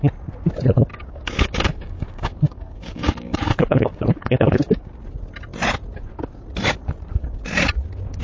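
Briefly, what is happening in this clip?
Irregular scrapes, clicks and knocks of a corded drill, screws and a wooden bench board being handled, with no drill motor running.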